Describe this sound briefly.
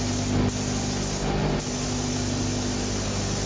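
Compressed-air spray gun with a gravity-feed cup spraying a coating onto a car's rocker panel: a steady hiss of air that changes in tone several times as the spraying goes on.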